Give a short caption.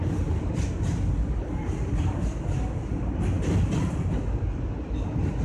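New York City subway train running on elevated track, heard from inside the front car: a steady rumble of wheels on rail, with a few sharper clacks.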